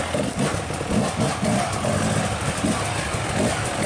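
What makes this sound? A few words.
dirt bike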